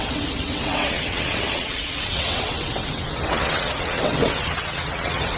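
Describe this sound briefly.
Steady hiss of a pressure washer's high-pressure water spray, with a low hum from the running machine beneath it.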